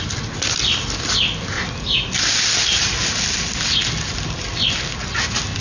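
Thin plastic masking film rustling and crinkling as it is pulled and handled, with scattered short crackles and a louder rustle about two seconds in.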